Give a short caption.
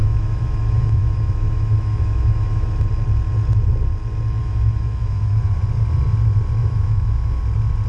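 The Rotax 503 two-stroke twin of a FlySynthesis Storch ultralight idling with its propeller turning, under a heavy low rumble of wind on the microphone.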